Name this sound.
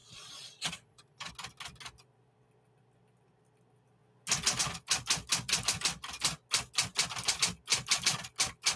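typewriter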